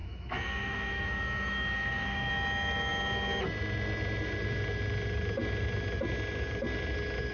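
Tina 2 3D printer's stepper motors whining as the print head moves over the bed laying down the first layer. The pitch shifts about three and a half seconds in, and short chirps follow at the turns.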